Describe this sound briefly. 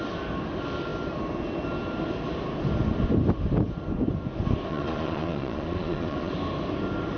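Boeing 747-8's four jet engines rumbling steadily with a crackle as the jet climbs away after takeoff.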